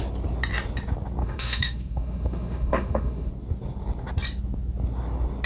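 A metal spoon clinking against a heavy black soup pot and a small ceramic bowl as soup is spooned across. There are about half a dozen light, separate clinks.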